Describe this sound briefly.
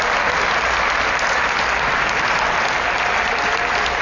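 Large arena audience applauding steadily: many hands clapping together in a dense, continuous patter that holds at an even level throughout.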